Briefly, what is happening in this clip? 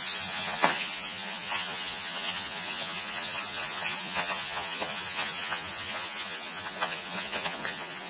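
Fish pieces sizzling steadily in hot mustard oil in a metal kadhai, with now and then the light scrape and tap of a metal spatula moving them in the pan.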